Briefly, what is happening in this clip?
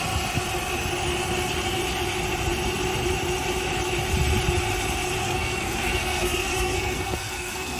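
Standing 15-inch gauge steam locomotive Doctor Syn, a 4-6-2 Pacific, with steam hissing steadily from the front of its cylinders.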